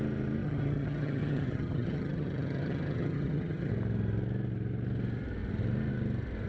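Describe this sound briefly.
Yamaha Grizzly 700 ATV's single-cylinder engine running steadily as it rides along a trail, its pitch wavering slightly with the throttle, with no hard revving.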